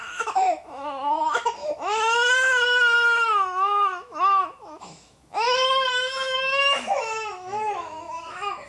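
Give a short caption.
Baby crying: three long, high wails, with shorter cries between them.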